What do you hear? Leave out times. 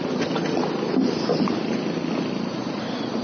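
Steady high-pitched chirring of insects.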